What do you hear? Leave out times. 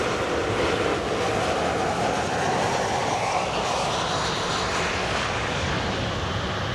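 Jet airliner engines passing overhead.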